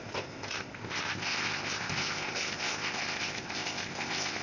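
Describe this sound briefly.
Clear plastic bag crinkling as it is handled.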